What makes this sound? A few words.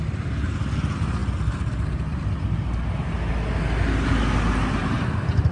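background rumble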